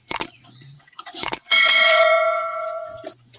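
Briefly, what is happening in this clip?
Pig eating from a steel bowl: a steady run of quick chomping and smacking clicks, with two sharp knocks against the bowl.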